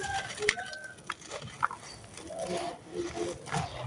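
Dry, dusty red sand-cement chunks crumbling in the hands: gritty crunching with sharp snaps and crackles, the loudest a little under a second in. A few short animal calls sound in the background.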